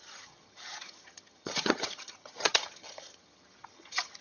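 Plastic bag of vermiculite crinkling and rustling in about six short bursts as it is handled.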